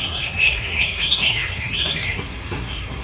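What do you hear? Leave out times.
Caged red-whiskered bulbuls singing.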